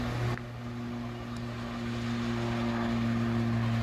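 DB Class V65 diesel locomotive's twelve-cylinder engine running at a steady, unchanging pitch. It dips slightly about half a second in, then grows gradually louder.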